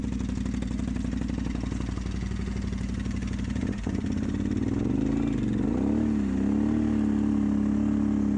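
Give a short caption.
ATV engine running steadily.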